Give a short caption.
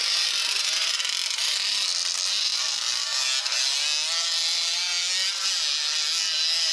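Several motocross motorcycles racing on a dirt track, their engines revving up and down over one another as the riders work the throttle and gears through the turns.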